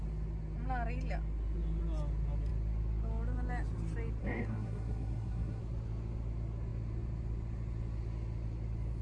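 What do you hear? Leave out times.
Car engine and road noise heard from inside the cabin while driving, a steady low hum.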